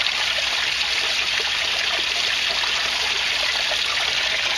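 Steady rush of running water: pumped aquaponics water pouring and trickling into a tank, which oxygenates it.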